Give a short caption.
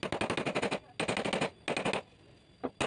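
Power screwdriver driving screws into a wooden board in about five short bursts, each a fast, even rattle of clicks.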